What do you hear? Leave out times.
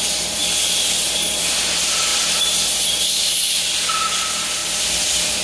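Mazak VTC-20C CNC machining centre running: a steady machine hum.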